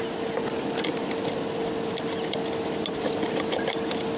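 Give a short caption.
Scattered metal clicks, clinks and rattles of hand tools and parts as a 2003 Mercury 3.3 hp two-stroke outboard is being reassembled.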